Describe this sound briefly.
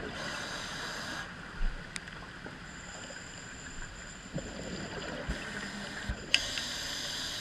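Scuba diver breathing through a regulator, heard underwater through a camera housing.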